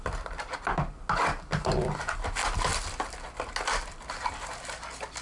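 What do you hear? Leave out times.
Foil wrappers of 2018 Topps Finest baseball card packs being torn open and crinkled by hand: an irregular string of short tearing and rustling sounds.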